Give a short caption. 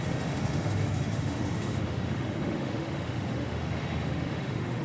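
Steady engine and road noise from riding a motorcycle slowly through city traffic on a wet, potholed street, with other motorcycles and cars running close by.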